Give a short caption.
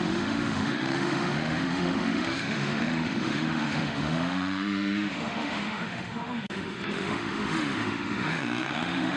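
Several motocross dirt bikes racing, their engines revving up and down through throttle changes and shifts, with the sounds of different bikes overlapping as they pass.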